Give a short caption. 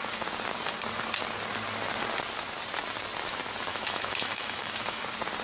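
Steady rain pattering on tent fabric.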